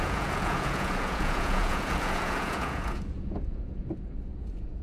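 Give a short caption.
Car driving in a heavy downpour: a loud, dense hiss of rain and tyre spray over low road rumble.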